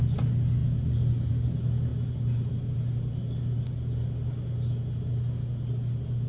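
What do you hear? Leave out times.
Peat pellets in a seed-starting tray soaking up water and swelling, giving off faint crackling and popping.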